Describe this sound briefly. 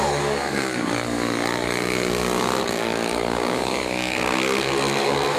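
Speedway motorcycles' 500cc single-cylinder engines racing round the track, their pitch rising and falling again and again as the riders open up on the straights and shut off into the bends.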